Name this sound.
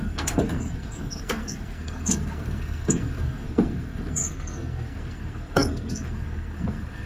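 footsteps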